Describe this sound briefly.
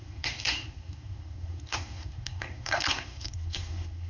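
Plastic slime tub being snapped open.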